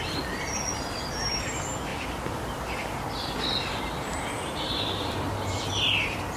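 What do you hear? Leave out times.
Woodland birdsong: many small birds chirping and calling in short, scattered notes over a steady background hiss.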